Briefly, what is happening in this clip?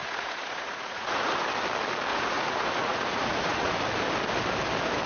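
Steady hiss of heavy rain falling on floodwater and hard surfaces.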